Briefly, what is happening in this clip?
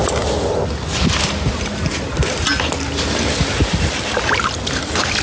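Fishing tackle being handled at the water's edge: scattered clicks and rustling.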